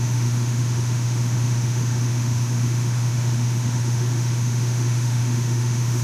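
Steady low mechanical hum with a faint hiss over it, with no separate clicks or knocks.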